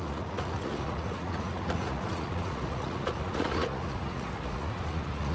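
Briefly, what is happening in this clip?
Bicycle riding along a paved path: a steady rumble of wind on the camera microphone and tyre noise, with a few faint clicks.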